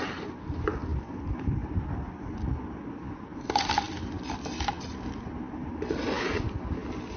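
Soil mix of red earth, sand and cocopeat being poured by hand into a container pot, a gritty rustle of soil and grit landing, in about three separate pours.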